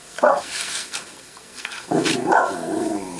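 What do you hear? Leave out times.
Jack Russell terrier barking during play.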